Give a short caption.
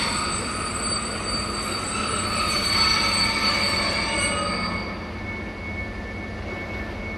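Steel wheels of passenger coaches squealing against the rails as the train rolls away, a high, thin, ringing screech over a low rumble.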